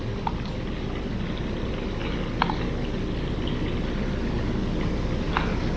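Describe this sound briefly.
A steady low hum that grows slightly louder, with scattered small drips and laps of pool water.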